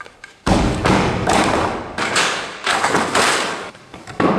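Wooden boards being dropped and stacked, a series of hard wooden knocks and clatters, roughly two a second, starting about half a second in.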